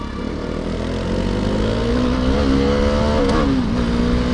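Bajaj Dominar motorcycle's single-cylinder engine accelerating hard, its note rising and growing louder, dipping briefly twice as it shifts up through the gears.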